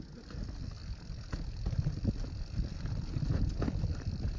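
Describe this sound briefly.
Mountain bike riding over a rough trail: a continuous rumble with irregular knocks and rattles from the bike over uneven ground.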